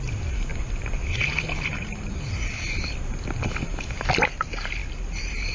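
River water lapping and sloshing against a camera held at the surface, with one loud splash a little past four seconds in as a wave slaps over the lens.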